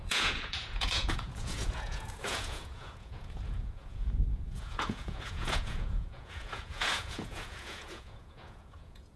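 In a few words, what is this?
rifle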